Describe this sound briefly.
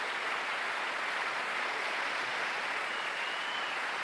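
Audience applauding steadily after a stand-up punchline.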